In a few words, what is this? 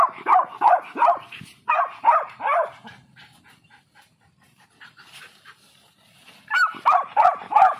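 dog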